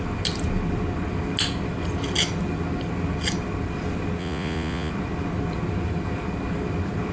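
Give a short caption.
Crispy fried fish being picked apart and eaten close to the microphone.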